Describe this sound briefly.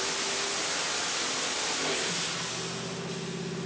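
Twin-turbocharged 428 Windsor small-block Ford V8 running hard on an engine dyno near 5,500 rpm.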